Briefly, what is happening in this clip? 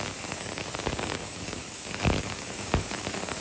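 Ultrasonic transducers of an SVU 50L ultrasonic sous vide tank running in water: a loud hiss with many fine crackles, the sound of cavitation in the bath.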